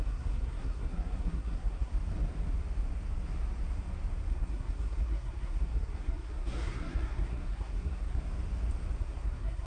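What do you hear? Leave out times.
Steady low rumble of room noise in a large, empty church.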